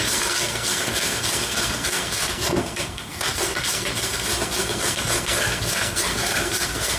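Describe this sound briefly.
White cabbage being shredded on a hand grater into a plastic bowl: quick, even rasping strokes, faint.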